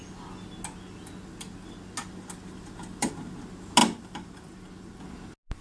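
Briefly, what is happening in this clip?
Light, irregular clicks and ticks of a screwdriver working the screw terminals of a small switching power supply, about ten of them over a faint steady hum.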